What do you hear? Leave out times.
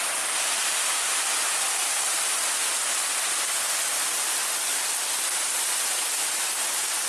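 Heavy rain pouring steadily.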